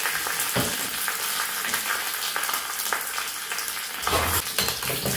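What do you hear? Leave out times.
Seeds crackling in hot oil in a small iron tadka pan.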